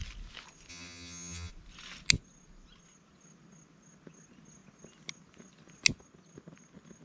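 Dry kindling and grass rustling under hands, then a lighter clicking as it is struck to light a small campfire: a sharp click about two seconds in and another near the end. From about two seconds in, an insect chirps steadily, about three pulses a second.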